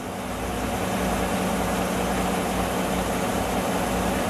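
Chevrolet Silverado pickup engine idling steadily.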